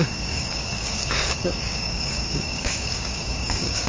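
Crickets chirring in a steady, high, unbroken drone. Two short clicks come in the second half.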